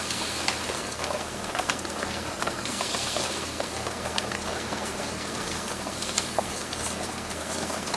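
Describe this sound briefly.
Rain falling steadily in a thunderstorm, with many close drops ticking and splashing on hard surfaces.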